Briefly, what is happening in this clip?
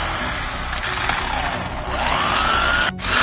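Corded electric drill with a hole saw cutting a round hole into a wooden plank, the motor's pitch dropping and rising again as the saw bites.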